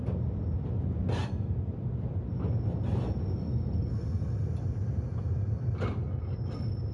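Locomotive running along the track with a steady low rumble. Its wheels knock sharply over rail joints a handful of times at uneven intervals, and a faint thin high wheel squeal comes and goes.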